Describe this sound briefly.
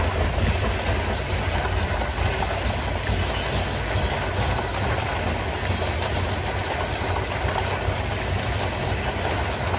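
Freight train rolling past on the rails, a steady low rumble of the cars going by.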